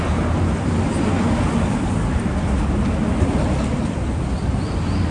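City street ambience dominated by road traffic: a steady rumble of passing vehicles' engines and tyres.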